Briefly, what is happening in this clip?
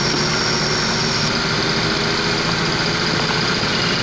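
Steady distant engine rumble from vehicles.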